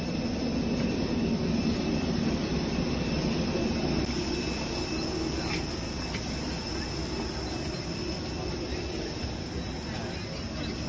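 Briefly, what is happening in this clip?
Steady rumble with a high, even whine from a parked jet airliner's running engines or power unit, heard close by on the apron.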